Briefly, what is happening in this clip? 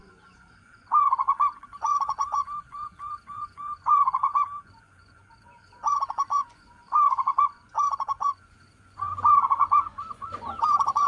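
Zebra dove (perkutut) cooing.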